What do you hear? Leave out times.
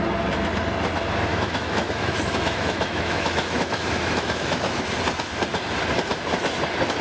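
A long freight train of open gondola wagons passing at speed: a steady rumble with continuous clickety-clack of wheels on the rails, and a faint high steady whine underneath.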